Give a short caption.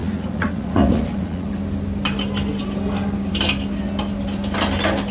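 Metal lug nuts and a socket being turned by hand on a car wheel's studs.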